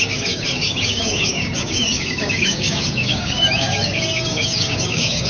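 Many caged songbirds calling at once: a dense, high-pitched chatter of short chirps, with one downward-sliding whistled call near the end.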